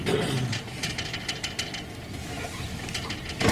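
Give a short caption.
Tour boat's engine running steadily at idle.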